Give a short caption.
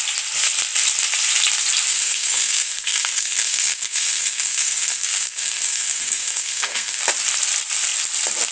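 Chopped onions and green chillies sizzling in hot oil in a metal kadai, with a steady hiss and crackle, while a spatula stirs and scrapes against the pan.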